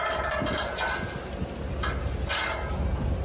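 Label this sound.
telehandler engine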